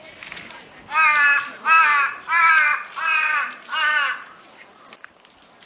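A crow cawing five times in a row, about one call every three-quarters of a second.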